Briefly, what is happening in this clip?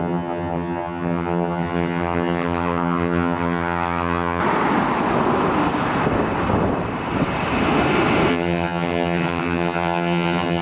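Jet airliner engines running loudly.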